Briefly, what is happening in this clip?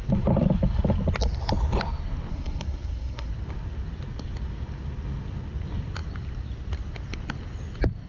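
Rain on the camera and its microphone: a steady low rumble with scattered sharp taps.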